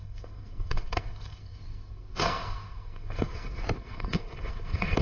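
Sharp clicks and knocks of handling around a tractor's metal linkage parts: a few faint ones, then one loud knock about two and a half seconds in, followed by four or five smaller ones.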